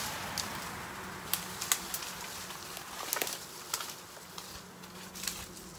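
Scattered snaps and crackles of dry twigs as a dead branch is pulled out through brush and over dry leaves, the cracks coming irregularly a few at a time.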